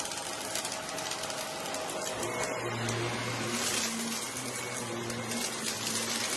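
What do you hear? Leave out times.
Corded stick vacuum running and being pushed back and forth over thick shag rugs, a steady rushing of suction air with a motor hum that swells and fades as the head moves, and crackling of debris being sucked up from the pile.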